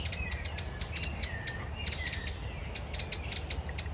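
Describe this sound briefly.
Eurasian wren scolding: a long run of rapid, dry ticking alarm notes, with softer chirps in between. It is alarm-calling at a cat, probably near its fledged young on the ground.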